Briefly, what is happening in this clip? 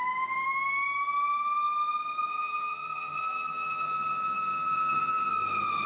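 A 2006 Pierce Dash heavy rescue truck pulling out with its engine running.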